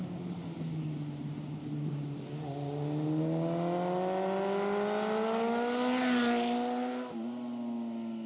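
A motorcycle engine accelerating as the bike approaches, its note climbing steadily for several seconds. Its pitch drops abruptly near the end, then it runs on steadier and lower.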